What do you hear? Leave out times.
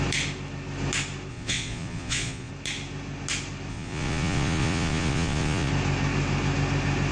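Plastic modular rocker switch flicked on and off repeatedly.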